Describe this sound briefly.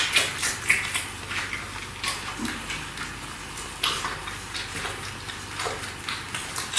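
Golden retriever puppy suckling at its mother's teats.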